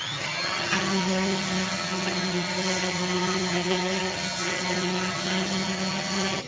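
A small electric motor spins up over about a second, then runs at a steady pitch with a low hum and a thin high whine. It cuts off abruptly near the end.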